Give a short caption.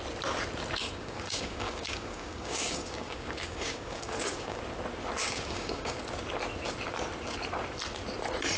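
A person eating: biting and chewing food with crunches, mixed with short clicks of cutlery against dishes, at irregular intervals.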